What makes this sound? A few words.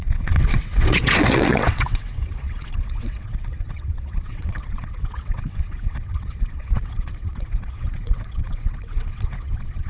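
dog swimming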